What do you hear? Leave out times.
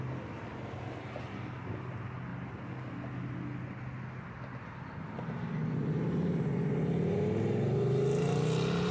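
Car engines driving out of a car meet.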